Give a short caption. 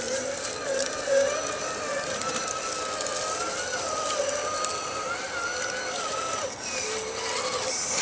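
RC4WD Trail Finder 2 scale rock crawler's electric motor and geared drivetrain whining, the pitch wandering up and down as the throttle is feathered over rocks.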